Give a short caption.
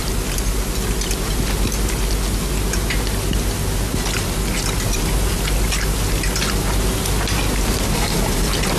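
People eating at a dinner table: faint chewing and irregular small clicks of cutlery on plates over a steady low hum.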